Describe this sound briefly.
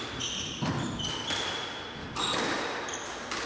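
Squash rally.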